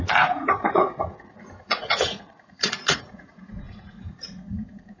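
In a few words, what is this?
object handling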